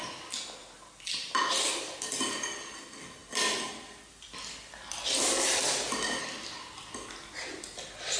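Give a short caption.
Metal spoon and chopsticks knocking against ceramic noodle bowls.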